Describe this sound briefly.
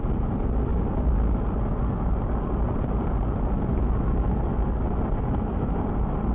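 Car driving at motorway speed, heard from inside the cabin: steady tyre, road and engine noise.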